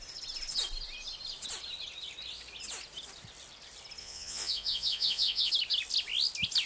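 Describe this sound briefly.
Saddle bush-cricket stridulating.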